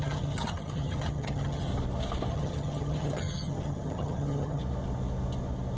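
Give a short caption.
Steady low drone inside the cabin of a regional jet as it taxis after landing, its engines running at low taxi power over the cabin air, with a few sharp clicks.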